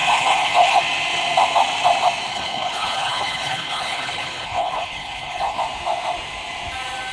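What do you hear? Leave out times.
A battery-powered plastic toy train running round its plastic track, with a steady whirring hiss and rhythmic chugging pulses.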